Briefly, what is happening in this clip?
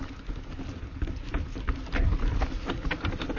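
2015 Santa Cruz Nomad mountain bike rolling down a dirt forest trail: a low tyre rumble with irregular clicks and knocks as the bike rattles over roots and rocks.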